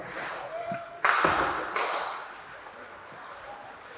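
Ice hockey arena sounds: a sharp, loud bang about a second in, followed by a fading rush of crowd noise, with a few lighter taps and a steady background hum of the rink.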